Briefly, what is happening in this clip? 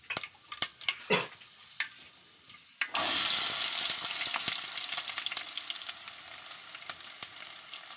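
Mustard and fenugreek seeds crackling in hot oil in a steel pan.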